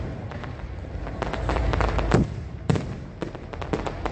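Fireworks display: a dense run of bangs and crackles from bursting aerial shells over a steady low rumble, with two louder bangs a little past halfway.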